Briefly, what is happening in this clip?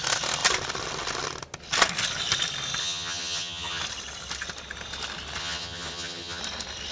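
Tomy Plarail battery-powered MTR East Rail Line toy train running on plastic track, a steady small-motor whir with gear and wheel clatter.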